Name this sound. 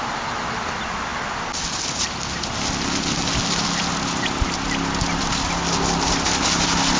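insect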